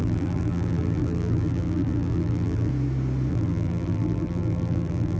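Sunward mini excavator's diesel engine running at a steady note while its hydraulics lift and curl the tilt bucket.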